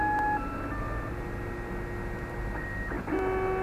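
FDM 3D printer printing: its stepper motors whine in short steady tones that jump to a new pitch with each move, several at once near the end. Under them runs a steady low hum.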